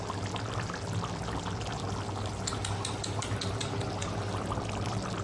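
Beef curry bubbling in a kadai, a steady simmering hiss with a low hum under it. About two and a half seconds in there is a quick run of sharp clicks.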